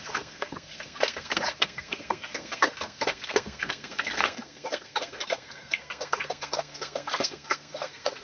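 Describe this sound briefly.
Animal sounds.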